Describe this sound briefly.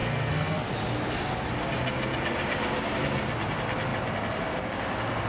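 Car engines idling and creeping in stop-and-go street traffic: a steady low engine hum under road noise, with no hard revving.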